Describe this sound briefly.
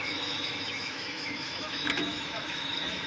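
A few sharp clicks over a quiet steady background with a faint high whine.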